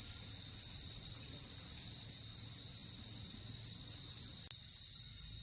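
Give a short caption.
Insects, cricket-like, shrilling in one steady high unbroken tone over a low rumble.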